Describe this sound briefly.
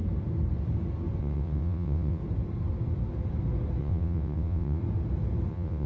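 Boeing 777-300ER cabin noise on approach with flaps extended, from a seat over the wing: a steady low rumble of airflow and the GE90-115B engines, with faint steady humming tones above it.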